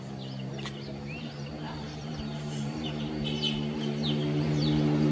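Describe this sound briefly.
Rapid, high, falling chirps of small birds, repeated many times over the first two-thirds.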